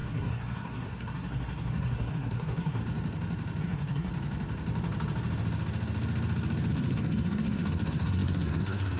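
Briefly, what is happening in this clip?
16 hp Mud-Skipper surface-drive mud motor running steadily as it pushes a jon boat through shallow water, its pitch shifting a little now and then.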